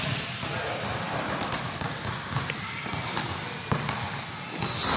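Indoor basketball game on a court: players' footsteps and a ball bouncing, with a sharp thud about four seconds in and a few short, high squeaks near the end.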